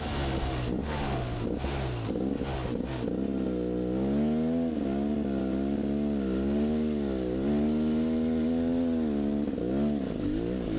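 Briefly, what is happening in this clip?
Dirt bike engine being ridden, its pitch rising and falling again and again as the throttle is opened and closed, with a few brief sharp clacks.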